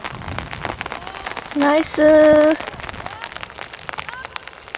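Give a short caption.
Rain pattering steadily.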